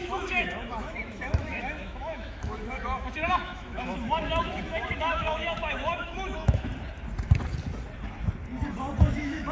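Players' voices calling across the pitch, with several dull thuds of a football being kicked.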